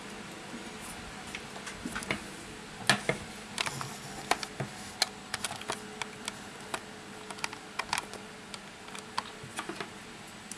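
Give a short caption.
Irregular small clicks and taps of hands handling an opened phone and small tools on a wooden workbench.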